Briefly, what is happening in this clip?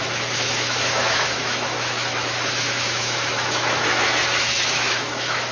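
Pet blow dryer forcing air through its hose and nozzle onto a wet dog's coat: a steady loud rush of air over a steady motor hum, the rush rising and falling a little as it plays over the fur.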